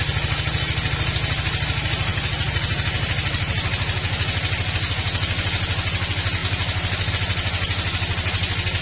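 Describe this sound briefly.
Band sawmill running with a steady, engine-like drone while a teak log is sawn. Its low hum shifts slightly in pitch a couple of times.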